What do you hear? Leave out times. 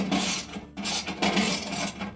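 Ratchet wrench worked back and forth to drive a bolt into a washer's tub support leg.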